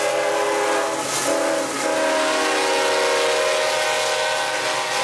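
Horn of a CSX GE ES44AH diesel locomotive sounding a steady multi-note chord as the train passes close by, its pitch shifting about one and a half seconds in as the locomotive goes past, over the running noise of the train.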